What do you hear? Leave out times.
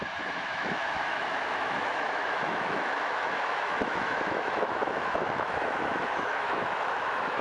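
PKP Class EP09 electric locomotive and its passenger coaches passing at speed.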